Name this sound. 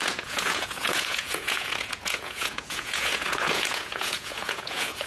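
angle grinder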